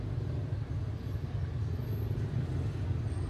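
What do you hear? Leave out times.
Street ambience: a steady low rumble of passing traffic with background voices.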